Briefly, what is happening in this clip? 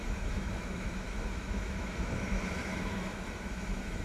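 Motorcycle engine running at a steady cruising speed, heard from an on-board camera, with wind rumble on the microphone.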